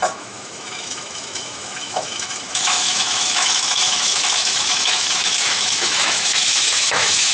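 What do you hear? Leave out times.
Sliced onions and green peppers sizzling as they stir-fry in a frying pan, with a wooden spatula knocking and scraping against the pan again and again.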